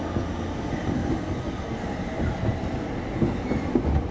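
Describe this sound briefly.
E231-500 series commuter train running, heard from inside the passenger car.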